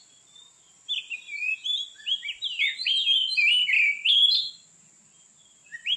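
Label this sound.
magpie-robin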